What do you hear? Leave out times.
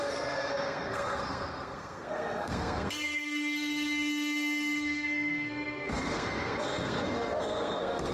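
Scoreboard buzzer ending the basketball period.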